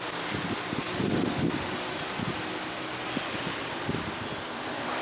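Steady outdoor background noise: a hiss of wind and rustling leaves.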